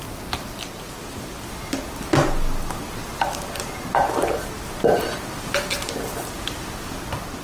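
Soft wet plops and a few light knocks as stiff whipped meringue is spooned into egg-yolk sponge-cake batter in a glass bowl. The sharpest knock comes about two seconds in, followed by several softer plops.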